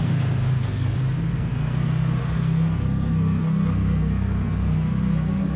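TVS Ntorq 125 scooter's single-cylinder engine running steadily at low speed, gently picking up speed, inside a concrete tunnel.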